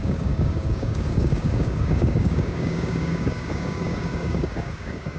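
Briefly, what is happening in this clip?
Side-by-side UTV driving along a dirt trail: the engine runs steadily under a rough mix of tyre noise and short knocks and rattles from the vehicle.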